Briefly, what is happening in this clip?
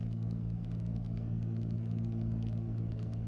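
Cessna 310Q's two six-cylinder piston engines droning steadily on final approach, heard inside the cabin.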